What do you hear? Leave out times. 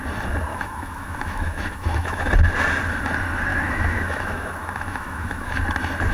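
Snowboard sliding and carving down a groomed snow piste, a steady scraping hiss of the board on the snow.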